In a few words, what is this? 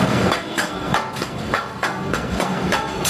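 kitchen utensil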